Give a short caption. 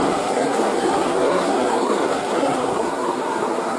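Shallow mountain creek running steadily over rocks.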